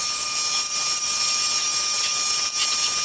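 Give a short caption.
Mini metal lathe running with a steady high-pitched motor whine while a cutting tool turns brass stock, shaping the head of a thumbscrew.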